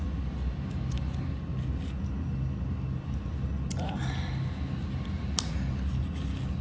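Small plastic Lego pieces clicking and tapping as they are handled and pressed together, with one sharp snap a little before five and a half seconds in as a piece seats. A steady low hum runs underneath.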